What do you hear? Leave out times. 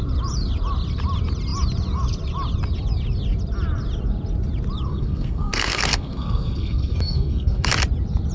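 A Sony A7III's shutter firing in five short rapid bursts of continuous shooting, amid birds calling and chirping over a steady low background rumble.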